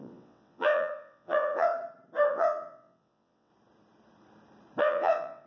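A dog barking in short, high-pitched barks: a quick run of five about half a second in, a pause, then three more near the end.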